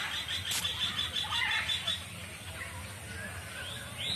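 Birds chirping in the trees: a fast run of repeated high notes over the first two seconds, then scattered short chirps. A single sharp click comes just under a second in.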